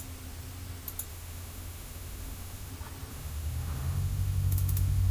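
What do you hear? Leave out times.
Computer mouse clicking.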